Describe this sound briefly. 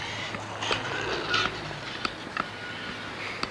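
Radio-controlled car's 15-turn 540 brushed electric motor whining up and down in pitch as the car accelerates and slows, over a hiss.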